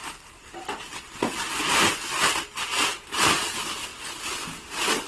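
Clear plastic packaging crinkling and rustling in irregular bursts as hands grip and pull at it.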